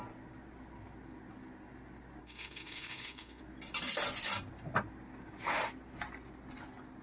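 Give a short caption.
Chopped bell pepper and green beans tipped off a plastic cutting board into a wok of simmering curry. A few light knocks come first.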